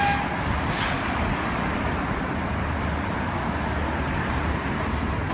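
Steady city street traffic noise with a tram coming up slowly along the street tracks. A brief high tone sounds at the very start.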